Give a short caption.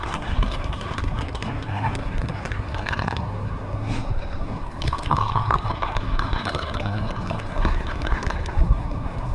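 Tea poured in a thin stream from an aluminium kettle into small glass tea cups with sugar in the bottom, glass after glass.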